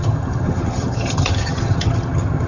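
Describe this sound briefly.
Irregular small metallic clicks and scrapes of hand tools working the valve train of a Honda 3.2L V6: a valve adjusting tool and feeler gauge on a rocker arm's adjusting screw and locknut while a valve's clearance is set. A low steady hum runs underneath.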